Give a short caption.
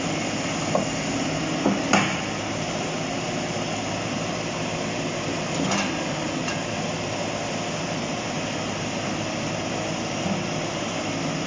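Rushing floodwater and a JCB tracked excavator's engine running steadily, with a few sharp knocks as the bucket strikes steel sheets and debris in the water.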